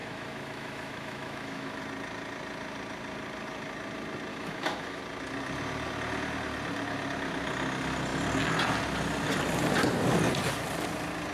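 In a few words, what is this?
engine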